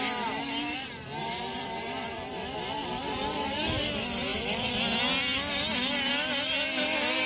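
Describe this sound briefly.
Several radio-controlled cars' small-bore two-stroke engines running together, each whining up and down in pitch as they rev and ease off.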